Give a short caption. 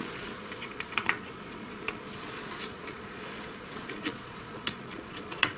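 Scattered faint clicks and light scrapes of a small screwdriver tip against the metal housing of an aircraft altitude controller as the tip works around the seal groove. There are about a dozen irregular ticks, a few a little sharper.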